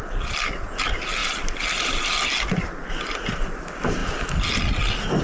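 Fishing reel being cranked, a rattling mechanical whirr in short, uneven spells as a lure is retrieved, louder near the end.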